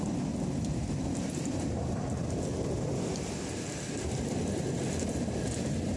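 Heavy downpour of rain, under a loud, deep, steady rumble.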